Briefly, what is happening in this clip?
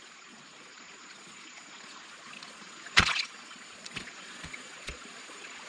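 Water trickling steadily, with a handful of sharp, short knocks spread through.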